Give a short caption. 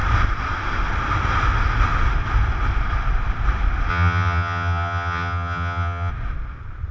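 Motorbike engine running steadily under way, with wind rumbling on the camera's microphone.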